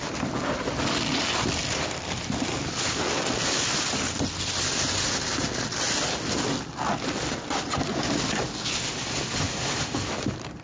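Plastic packing wrap being pulled off a new handbag and crumpled: a dense crinkling with many sharp crackles that dies down near the end.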